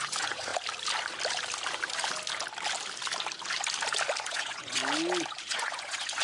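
Water poured into a vessel of boiled snails to wash them, running and splashing steadily with many small clicks and knocks mixed in. About five seconds in there is a brief hum from a voice.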